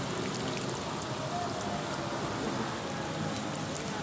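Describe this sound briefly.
Water streaming, splashing and dripping off a fine-mesh lift net as it is hauled up out of the pond, over a steady low engine hum.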